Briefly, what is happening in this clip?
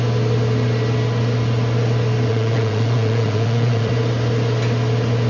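Steady, unchanging low machinery drone with a fainter higher hum above it, from the ship's and the shore loading plant's machinery during cement loading; a few faint ticks now and then.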